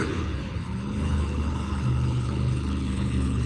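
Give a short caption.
Monster truck's supercharged V8 engine running loud and steady.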